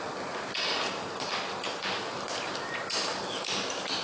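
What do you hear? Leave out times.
Fresh herb sprigs being stripped of their leaves by hand: soft leaf rustles with scattered sharp, light clicks, a few of them louder.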